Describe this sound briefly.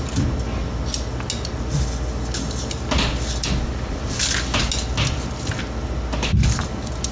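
Metal kitchen tongs clicking shut and clinking against a ceramic plate as salad slices are picked up and laid on pita bread: scattered light clicks and short scrapes, irregular throughout.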